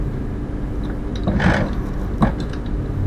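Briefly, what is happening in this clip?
Hand broaching of a keyway on a small lathe: a ground tool bit pushed through a pulley bore by the saddle crank, taking a very light pass.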